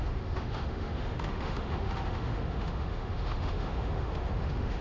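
Wind rumbling steadily on the microphone of a rider coasting downhill at speed on an ElliptiGO, with scattered sharp clicks and rattles.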